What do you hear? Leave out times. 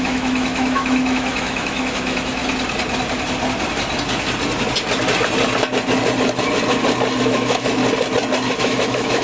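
Single-cylinder diesel engine running steadily with fast, even firing pulses, driving a small stone jaw crusher through a V-belt and pulley while brick is crushed between the jaws.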